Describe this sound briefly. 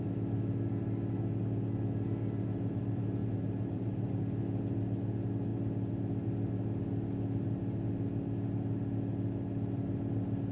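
Caterpillar motor grader's diesel engine running steadily as the grader works along a dirt road, heard from inside the cab: a constant drone with a strong low hum.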